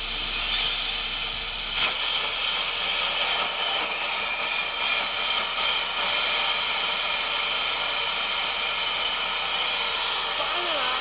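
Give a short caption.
Horizontal pneumatic rock drill running in a quarry: a loud, steady hiss and whine of compressed air.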